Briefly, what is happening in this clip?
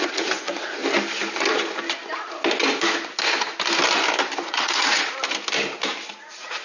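Glass jars and cloches clinking and knocking as they are picked up and set down on a wooden shelf.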